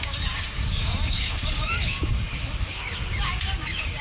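Many birds chirping and calling at once in a dense, overlapping chorus of short rising and falling notes, over a steady low rumble.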